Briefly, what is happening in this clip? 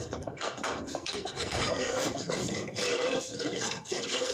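Metal ladle stirring a chicken and potato curry in a steel pot, clinking and scraping against the pot in irregular knocks.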